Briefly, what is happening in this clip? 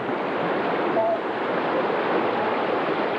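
Steady rushing noise like surf or running water, even in level, with a few faint voices.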